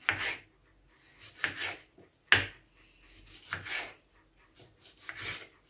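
Kitchen knife slicing tomatoes into rounds on a plastic cutting board: five separate cuts, roughly one every second or so, each a short scrape ending on the board.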